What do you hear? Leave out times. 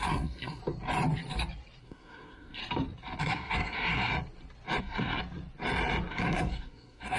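Hand carving chisel shaving cottonwood bark: a run of short, scraping cuts with brief pauses between them.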